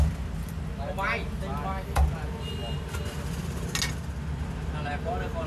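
Knife chopping through roast duck onto a thick wooden chopping block: two heavy chops about two seconds apart, then a lighter knock about four seconds in. Background voices and a low steady rumble run underneath.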